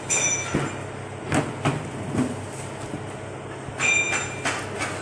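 Plastic stretch wrap being pulled off its roll and wound around a cardboard box: crackling, short squeaks and scattered knocks and rustles, over a steady low hum.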